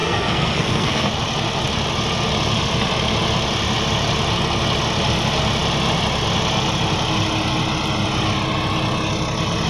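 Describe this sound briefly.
A John Deere 5210 tractor's 50 hp diesel engine runs steadily under load while it drives a rear-mounted rotavator through the soil.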